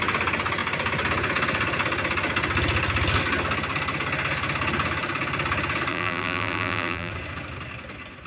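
Mahindra Yuvo 275 DI tractor's diesel engine running steadily while the tractor pulls a loaded trailer, fading away near the end.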